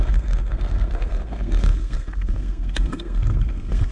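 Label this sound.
mountain bike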